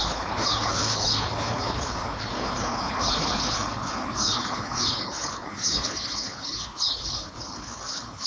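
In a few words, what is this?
bird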